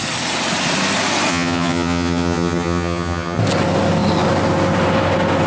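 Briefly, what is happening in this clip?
Road traffic noise.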